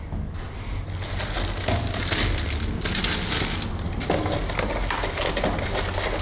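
Metal parts of a new Brava 3062 storeroom lock clinking and clattering against each other and the cardboard box as they are handled and unpacked: a string of sharp clicks and small knocks.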